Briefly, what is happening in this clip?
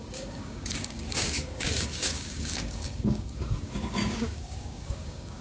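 Handling noises: rustling and scattered light clicks as a ceramic planter is placed on a concrete basin rim.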